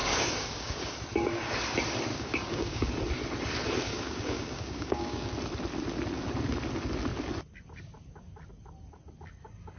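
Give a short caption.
Chilli sambal paste sizzling steadily in hot oil in a wok as it cooks down until the oil separates.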